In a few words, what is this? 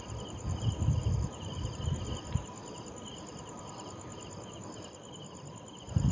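fairground ambience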